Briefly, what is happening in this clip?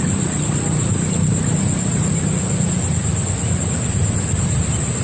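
Insect chorus: a steady, high-pitched cricket-like drone that does not change.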